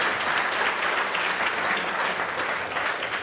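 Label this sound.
audience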